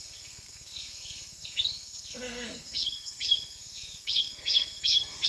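A bird calling over and over from the riverside: short, high notes that each drop sharply in pitch and then hold, about two a second, growing louder in the second half.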